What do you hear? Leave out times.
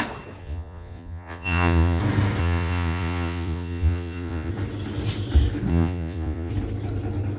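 LG front-loading washing machine running through its service test mode.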